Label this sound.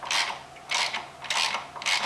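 socket ratchet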